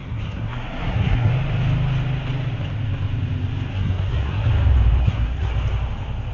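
A low, steady engine-like rumble that swells about five seconds in, like a vehicle going by, over a faint rubbing hiss of a cloth pad pressed and slid across polarizer film on an LCD panel.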